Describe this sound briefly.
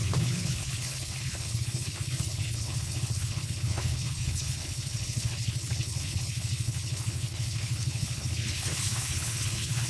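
Onion, garlic and tomato sizzling faintly in a steel wok as they are stirred with a slotted metal spoon.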